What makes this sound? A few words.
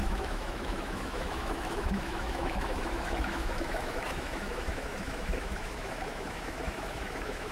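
stream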